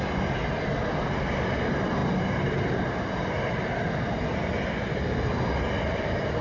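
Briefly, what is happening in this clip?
Double-stacked container freight train rolling past at a level crossing: a steady, loud rumble of wheels on rail, with steady high tones ringing above it throughout.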